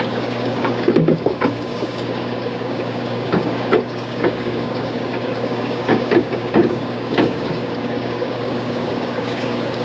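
Steady hum and water noise of fish-tank pumps and filters running, with a few short knocks and splashes from handling at the tank, about a half, three and a half and five and a half to six and a half seconds in.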